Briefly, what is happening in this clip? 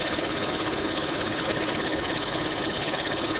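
Film projector running: a steady mechanical whir and rattle that never changes.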